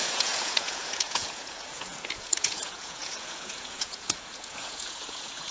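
Water washing steadily on a pebble shore, with scattered sharp clicks of pebbles underfoot.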